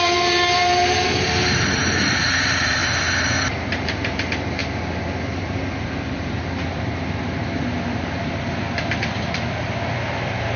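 Amtrak Northeast Regional passenger train rolling slowly past the platform. A steady horn tone stops about half a second in, a hiss follows for about two seconds, then the low rumble of the cars goes on with a few short runs of wheel clicks.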